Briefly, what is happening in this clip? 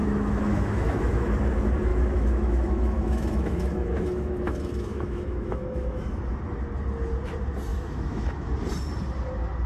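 Diesel locomotive engine rumbling heavily as the unit rolls slowly past at close range while backing down a yard track.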